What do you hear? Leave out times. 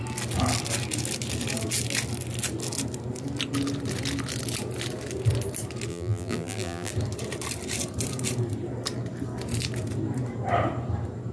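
Plastic packaging crinkling and tearing.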